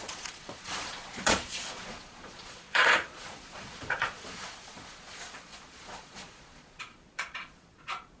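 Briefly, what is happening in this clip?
Handling knocks and clatter: a few separate sharp knocks.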